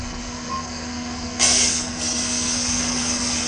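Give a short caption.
Flatbed tow truck's engine idling steadily.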